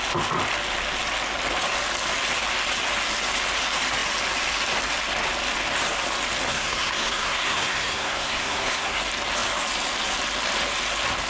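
Asparagus and beef strips sizzling steadily in a hot frying pan as they are stir-fried in their sauce, with light scrapes and ticks of a wooden spatula turning the food.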